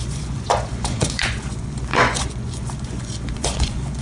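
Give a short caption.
Homemade glue slime being kneaded and squeezed by hand, giving off irregular small sticky pops and clicks.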